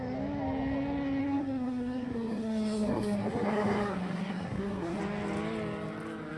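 Folkrace car engines running hard at high revs as the cars race past on a dirt track, with several engine notes overlapping. The sound builds to its loudest about halfway through, the pitch easing down a little, then fades slightly.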